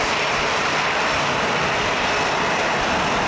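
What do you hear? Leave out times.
Jet airliner engines running close by, a loud, steady rush of engine noise that holds level throughout.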